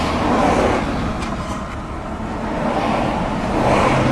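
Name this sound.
car interior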